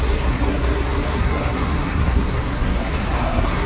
Linsen S. Rd., Taipei City - walking on the Road
walking on the Road
Binaural recordings